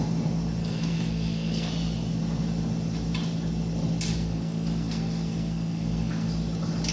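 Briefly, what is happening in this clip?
Chopi blackbirds (pássaro-preto) giving short calls now and then, over a steady low hum and scattered light clicks and taps.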